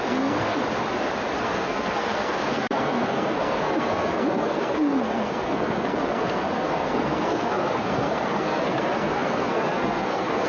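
River water running over rocks, a steady rushing noise.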